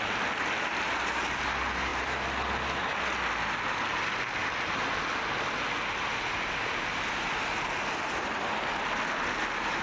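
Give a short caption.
Road traffic on a wet street: a steady hiss of tyres on wet tarmac.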